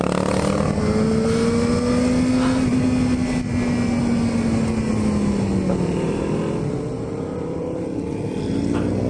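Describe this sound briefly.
Yamaha XJ6's inline-four engine riding under way.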